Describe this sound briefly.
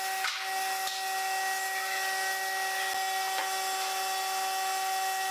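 A steady mechanical whine with several held tones.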